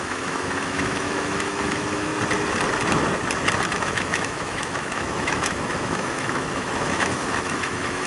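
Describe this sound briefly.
Yamaha YZF600R Thundercat sport bike on the motorway: steady wind and road noise with the faint note of its inline-four engine underneath.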